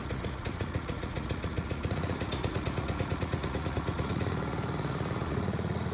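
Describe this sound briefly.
Briggs & Stratton single-cylinder engine on a tiller, cranked by hand with the recoil pull starter in several short rattling attempts.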